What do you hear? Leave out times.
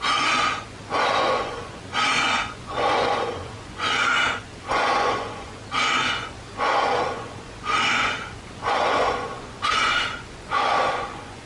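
A man doing Wim Hof method breathing.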